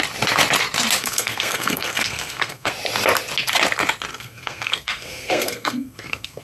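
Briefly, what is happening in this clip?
Sheet of origami paper crinkling and crackling irregularly as fingers open out, squash and press its folded layers into shape.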